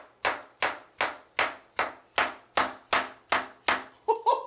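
Kitchen knife chopping through a peeled banana onto a cutting board: eleven sharp, evenly spaced knocks, about two and a half a second. A voice starts near the end.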